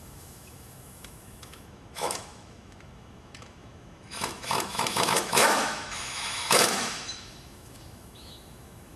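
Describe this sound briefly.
Cordless impact driver running the blade-mounting bolts of a hydraulic shear home in short hammering bursts: one brief burst.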